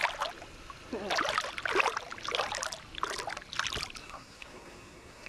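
Peacock bass thrashing in shallow water while held for release, giving four or five irregular splashes: the fish has revived and is kicking to get away.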